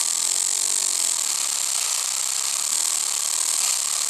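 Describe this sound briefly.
Lego vacuum engine running on a vacuum cleaner's suction, its plastic parts clattering rapidly over the steady rush of air through the hose.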